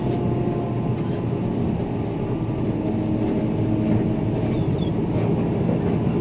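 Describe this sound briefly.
Isuzu NQR medium bus's diesel engine running steadily under way, heard from inside the cabin over road rumble, its drone holding an even pitch.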